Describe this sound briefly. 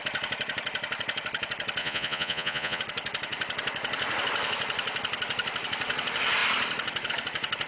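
Royal Enfield Bullet's single-cylinder engine running through a Tail Gunner exhaust, giving a rapid, even beat of exhaust pulses.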